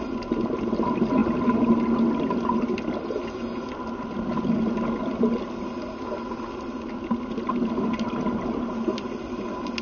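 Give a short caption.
Underwater ambience of scuba diving.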